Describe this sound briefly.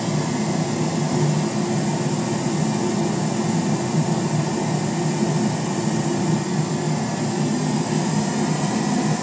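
Steady, loud rushing noise used as a test signal, played through a newly built speaker cabinet for a frequency-response check.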